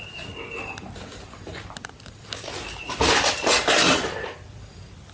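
Plastic toy bucket tipped over by a toddler, clattering against toys and a tile floor: a short burst of light knocks and rattles lasting about a second, a little past the middle, with smaller toy knocks around it.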